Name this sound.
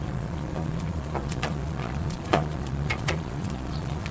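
rotisserie spit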